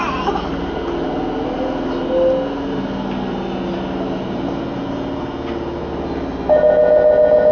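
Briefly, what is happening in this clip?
A steady low hum from a train standing at a platform.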